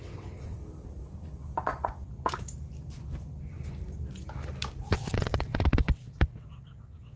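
Alaskan husky snuffling and grunting close to the microphone as it noses at a rubber ball, with a few scattered clicks about one and a half seconds in and a loud burst of snuffling about four and a half to six seconds in.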